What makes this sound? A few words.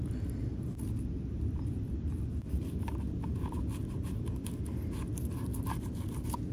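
knife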